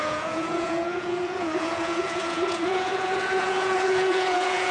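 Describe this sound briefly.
RC speedboat's 3650-size, 3100 kV brushless motor whining as the boat runs across the water, its pitch edging up gradually.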